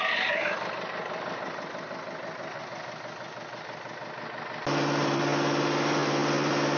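An engine idling steadily. It is fairly quiet at first, then about four and a half seconds in it cuts abruptly to a louder, even idle with a steady low hum.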